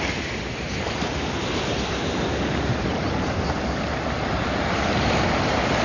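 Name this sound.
ocean waves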